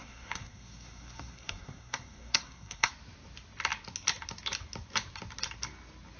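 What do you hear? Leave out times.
Small screwdriver working the intonation screw of an electric guitar's bridge saddle: faint, irregular metal clicks and taps as the screw and saddle go back in.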